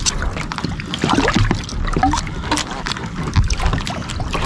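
Water lapping and sloshing against the hull of a 2015 Hobie Revolution 13 fishing kayak, with many irregular clicks and knocks and a few short squeaks, while a fishing reel is cranked to wind a fish up from deep water.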